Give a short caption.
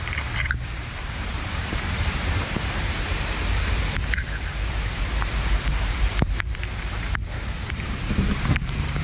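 Steady heavy rain falling, with wind rumbling on the microphone. The sound is broken by a few abrupt cuts.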